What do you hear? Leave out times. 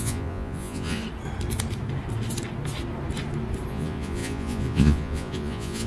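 Hand-tool work on a laptop charging cable: scattered sharp clicks.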